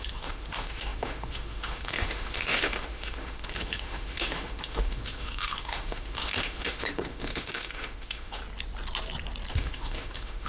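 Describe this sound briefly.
Crisp fried papads being broken by hand and bitten by two people eating, with sharp crunches and chewing.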